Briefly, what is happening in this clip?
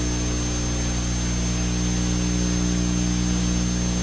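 Steady electrical mains hum with an even hiss and a thin, faint high whine, unchanging throughout: the bare noise floor of a silent film's audio track with no sound recorded on it.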